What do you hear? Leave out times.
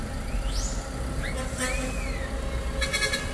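City buses driving through a roundabout with engines rumbling steadily.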